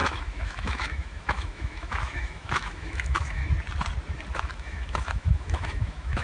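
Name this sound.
footsteps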